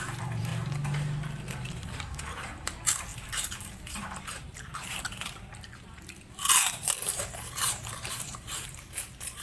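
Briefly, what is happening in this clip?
Kittens crunching and chewing pieces of Kurkure, a crunchy corn snack, in several bouts of crisp crunches with quieter chewing between.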